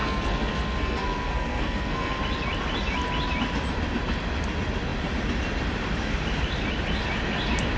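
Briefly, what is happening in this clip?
Train passing: a continuous low rumble of rolling rail wagons.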